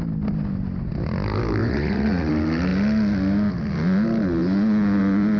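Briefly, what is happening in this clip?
Motocross dirt bike engine heard from on board, revving up hard and falling off again and again as the rider accelerates, shifts and rolls off around the track.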